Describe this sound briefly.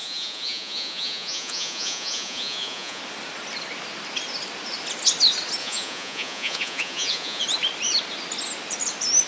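Asian brown flycatcher singing.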